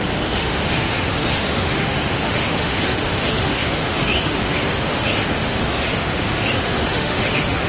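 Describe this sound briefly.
Steady rush of a waterfall pouring into a pool, with many short, high bird chirps scattered over it.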